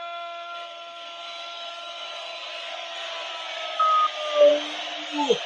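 A man's drawn-out goal cry, a single "Gol" held on one steady pitch for several seconds, growing fainter and breaking off about four and a half seconds in.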